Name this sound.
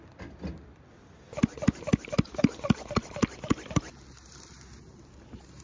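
pump sprayer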